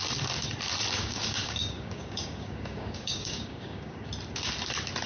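Eating utensils clinking and scraping against bowls and plates in quick clusters, then scattered single clicks, with a louder knock near the end.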